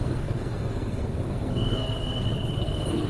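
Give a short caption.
Motorcycle engine running steadily at low road speed, heard from the rider's seat with wind and road noise.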